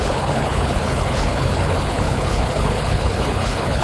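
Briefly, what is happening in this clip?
Small mountain creek rushing and splashing over rocks, a steady, even rush of water.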